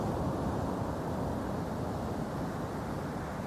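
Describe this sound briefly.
Ocean waves breaking and washing up over a black sand beach.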